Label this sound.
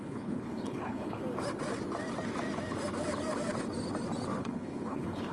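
RC plane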